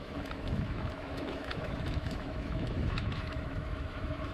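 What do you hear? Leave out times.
Wind buffeting the microphone of a mountain bike rolling along a dirt trail, with tyre noise, scattered clicks and rattles, and a faint steady buzzing tone underneath.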